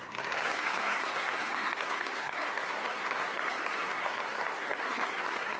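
Audience applause that breaks out about a third of half a second in and goes on steadily: a dense patter of many hands clapping.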